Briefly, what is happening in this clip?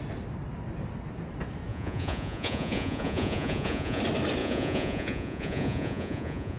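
Freight cars rolling past at close range: steady rumble of steel wheels on rail, swelling and easing as each car goes by, with a regular clickety-clack as the wheels cross rail joints.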